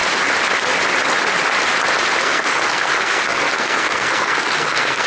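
A large seated audience applauding, steady dense clapping that holds its level throughout.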